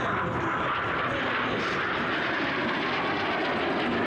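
Aermacchi MB-339PAN jet trainer's single turbojet engine in flight, a steady, loud jet noise with no sudden changes.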